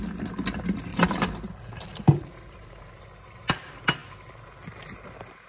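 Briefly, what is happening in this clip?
Sharp clicks and knocks as an electric pressure cooker's lid is opened and its inner pot handled.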